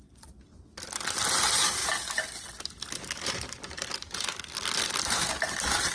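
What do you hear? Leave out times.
Frozen broccoli florets poured from a plastic bag into a slow-cooker crock.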